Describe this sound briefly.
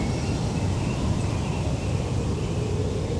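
Nature ambience with scattered bird chirps over a steady low rumble and a slowly rising and falling tone.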